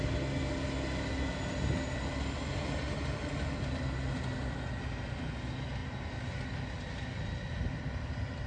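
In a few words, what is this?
swather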